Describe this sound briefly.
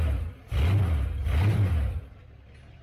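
1979 Dodge Caravan's V8 engine on its first start: it fires in two short bursts and dies.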